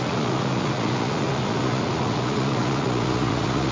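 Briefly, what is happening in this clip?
Steady mechanical hum of aquarium pump and filtration equipment, several low fixed tones over an even hiss, unchanging throughout.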